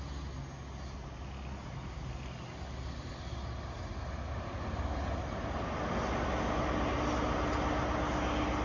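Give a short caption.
Class 43 HST arriving and braking to a stand.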